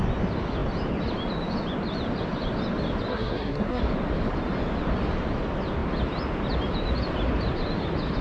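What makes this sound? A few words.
surf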